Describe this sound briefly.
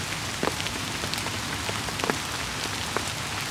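Steady rain falling, a constant hiss with many single drops landing close by as sharp ticks.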